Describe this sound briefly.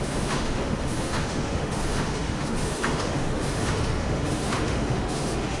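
Factory machinery ambience.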